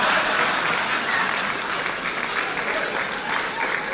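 Live audience applauding after a joke, the applause slowly dying down toward the end.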